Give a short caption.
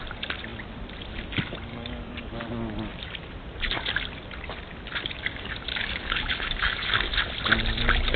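Red deer hinds and calves drinking and wading in a shallow muddy puddle: irregular lapping, slurping and small splashes, with hooves squelching in the mud.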